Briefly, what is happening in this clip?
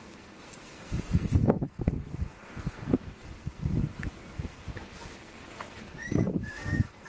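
Chocolate Labrador puppies whimpering and yipping.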